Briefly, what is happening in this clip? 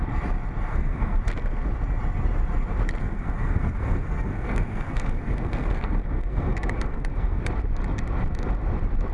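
Steady wind rush and road noise on the microphone of a camera carried on a racing bicycle at race speed, with frequent small clicks and rattles.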